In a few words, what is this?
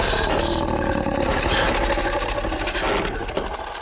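growl and breathing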